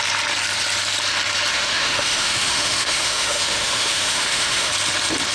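Chicken breast pieces sizzling as they are seared in a hot pan, a steady frying hiss with a few faint ticks. A low hum runs underneath and stops about a second before the end.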